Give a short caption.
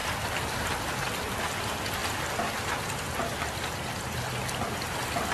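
Steady soft rainfall with dripping and trickling water.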